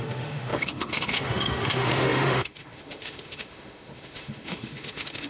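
Small metal motorcycle parts clinking and tapping as they are handled and fitted, with a few sharp clicks. Under the first half runs a steady low hum that cuts off abruptly between one and a half and two and a half seconds in, leaving only the faint clicks.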